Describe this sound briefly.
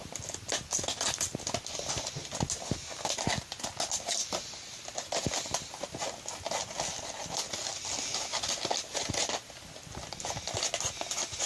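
Scissors cutting through a stiff clear plastic blister pack, many irregular sharp snips, with the plastic crackling and crinkling as it is cut and bent.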